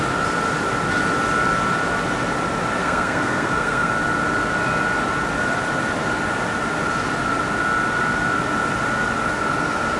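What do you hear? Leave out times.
Lisbon Metro train running, a steady rumble with a continuous high-pitched whine held over it.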